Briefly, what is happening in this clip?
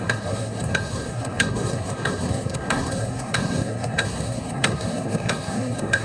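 Automatic volumetric-cup sachet packing machine for nuts starting up and running.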